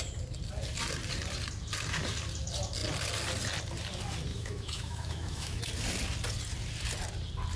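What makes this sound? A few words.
leaf rustling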